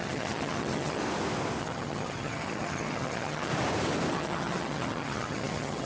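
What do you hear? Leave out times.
Ocean surf.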